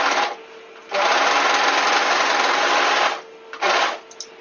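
Brother 1034D overlocker (serger) running in stop-start bursts as it overlocks a fabric edge. A run stops about half a second in, a steady run of about two seconds follows, then a brief blip near the end and a couple of light clicks.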